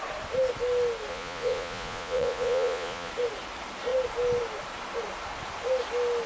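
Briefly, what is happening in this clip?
A dove cooing: a repeated three-note call, a short note, a longer slightly falling note.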